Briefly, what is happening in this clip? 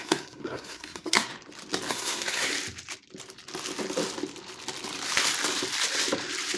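Plastic shrink wrap being cut and peeled off a cardboard CPU retail box, crackling and crinkling with many quick irregular clicks.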